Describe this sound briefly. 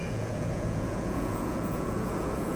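R68A New York City subway train pulling out of a station. Its traction motors howl, the pitch rising as it accelerates, over the rumble of wheels on rail.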